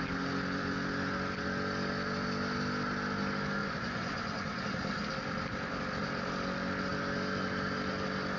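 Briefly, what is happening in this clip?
Lambretta SX200 scooter's single-cylinder two-stroke engine running on the move, its note steady for stretches and shifting with the throttle a few times, over a constant rush of wind and road noise.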